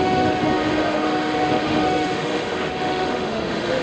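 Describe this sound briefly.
Empty coal hopper cars rolling past with steady wheel-on-rail clatter.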